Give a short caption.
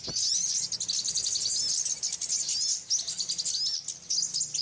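A dense, noisy chorus of many small songbirds, a mixed bird-lure recording. Fast, high-pitched chirps and twittering overlap without a break.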